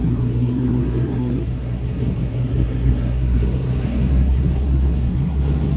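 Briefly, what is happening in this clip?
Motorcycle engine running on a track.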